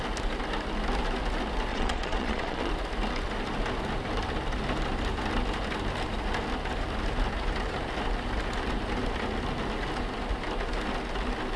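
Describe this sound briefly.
Steady rain falling on window glass, an even patter, with a low steady drone underneath.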